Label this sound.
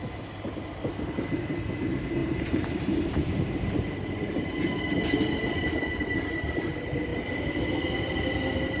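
electric train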